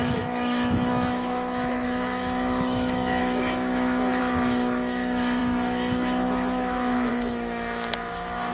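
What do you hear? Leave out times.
Saito FA-450R3 three-cylinder four-stroke radial engine of a quarter-scale Waco YMF-5 model biplane running in flight as a steady drone.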